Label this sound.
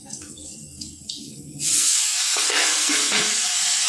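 frying sizzle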